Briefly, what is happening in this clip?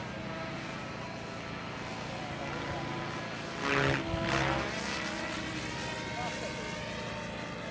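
Radio-controlled model helicopter flying aerobatic manoeuvres, its motor and rotor whine shifting slowly up and down in pitch.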